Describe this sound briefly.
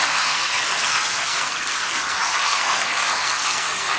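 Heavy rain falling steadily and splashing on the wet ground.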